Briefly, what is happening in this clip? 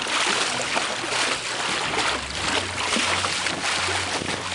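Water rushing and splashing along a sailboat's hull under way.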